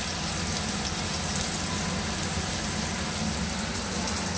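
Pieces of goat udder deep-frying in a pot of oil: a steady sizzle with fine crackles. A steady low rumble runs underneath and is the loudest part.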